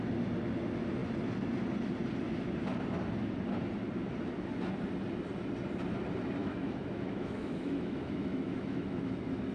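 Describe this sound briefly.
Freight train passing close by.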